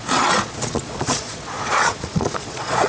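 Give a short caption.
Hand wood auger biting into a log slice.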